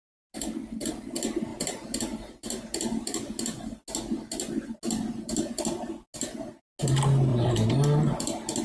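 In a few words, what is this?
computer keyboard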